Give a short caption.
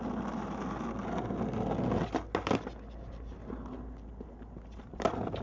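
Skateboard wheels rolling on asphalt, growing louder as the board approaches.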